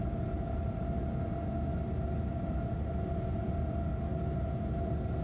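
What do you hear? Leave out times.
Locomotive running light at steady speed, heard from the cab: a continuous low rumble of wheels and running gear, with a steady hum from on-board equipment.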